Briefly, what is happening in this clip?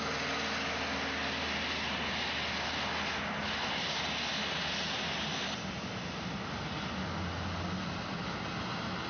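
Boeing 737-700's twin CFM56-7B turbofan engines running as the jet taxis past.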